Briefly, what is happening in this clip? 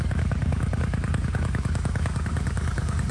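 Yamaha V-Max's water-cooled four-stroke four-cylinder engine running steadily at idle, an engine the seller describes as in good condition.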